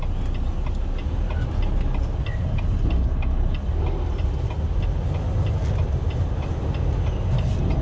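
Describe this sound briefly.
Semi truck's diesel engine running steadily at low revs as the tractor-trailer is backed up.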